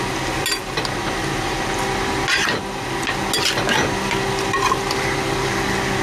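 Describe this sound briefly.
Metal spoon stirring a thick chicken marinade in a pressure cooker.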